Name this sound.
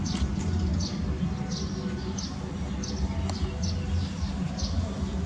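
bird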